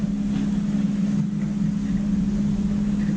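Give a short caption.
Steady, loud mechanical hum on one low tone that never changes, with faint scattered taps and rustles over it.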